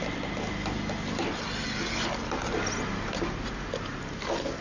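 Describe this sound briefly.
A hand mixing and kneading damp rice-flour dough in a stainless steel bowl: soft squishing with irregular taps and scrapes of fingers against the metal.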